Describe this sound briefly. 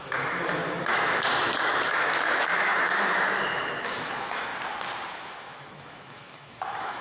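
Table tennis rallies: the ball clicking off the paddles and the table in quick alternation, each hit echoing in a large hall.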